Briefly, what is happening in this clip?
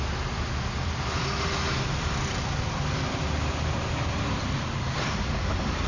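Diesel truck engine and road noise heard from inside the cab while driving, a steady low rumble.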